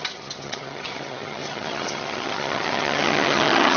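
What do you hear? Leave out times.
Knife scraping scales off a large fish on a wooden chopping block: a quick run of sharp scratching clicks.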